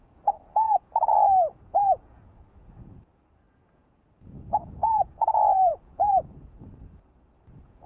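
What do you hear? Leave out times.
Spotted dove cooing.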